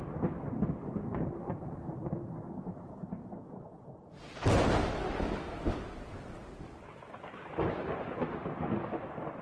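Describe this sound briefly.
Thunderstorm recording.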